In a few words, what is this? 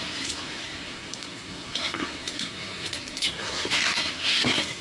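crimping pliers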